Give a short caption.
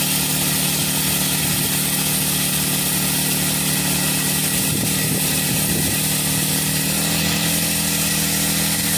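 Small gas engine of a homemade band sawmill running steadily and driving the band blade.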